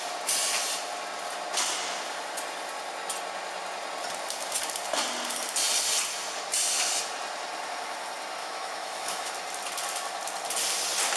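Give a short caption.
Automatic POF shrink-film cutting and sealing machine running.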